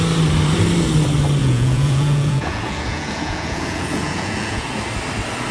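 Nissan Patrol with a swapped-in BMW M57 straight-six turbodiesel working hard through snow, its engine note falling slightly. About two and a half seconds in, the sound cuts to a quieter, steadier engine noise as the Patrol climbs through the snow.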